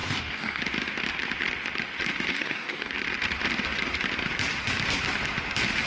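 Aerial fireworks display: many shells bursting together in a dense, continuous crackling with many sharp cracks.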